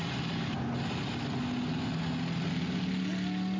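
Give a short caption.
Mud-bog pickup truck engines running hard at high revs, the engine pitch rising and falling as the throttle changes.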